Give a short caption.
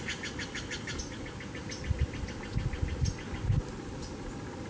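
A small bird singing rapid trills of evenly repeated high notes.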